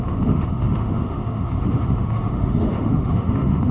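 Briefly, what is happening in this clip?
Wind buffeting and road rumble on a handlebar-mounted GoPro Hero 2's microphone as a bicycle rolls along a paved path, a steady fluctuating low rumble.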